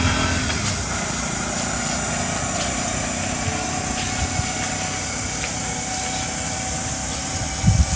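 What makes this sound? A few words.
background noise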